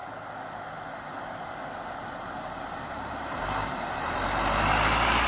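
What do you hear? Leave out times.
A road vehicle passing by the microphone.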